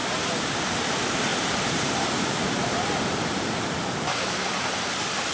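Ocean surf breaking and washing in, a steady rushing noise.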